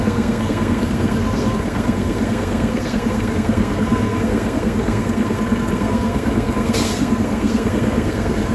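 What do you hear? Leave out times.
Panasonic NA-FD10X1HRM top-load washing machine in its final spin, its inverter motor and belt-driven tub spinning steadily at speed to wring water from the load.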